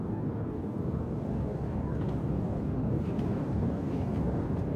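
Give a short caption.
Steady low rumble of city ambience, with a few faint, scattered ticks.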